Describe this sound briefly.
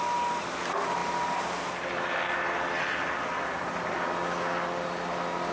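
A construction vehicle's reversing alarm beeping repeatedly, with two short knocks.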